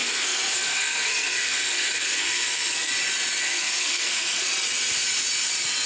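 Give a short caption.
Holzmann BBS 550smart log band sawmill running, its band blade cutting lengthwise through a timber as the saw head is pushed along the rail: a steady whirring hiss with a faint whine.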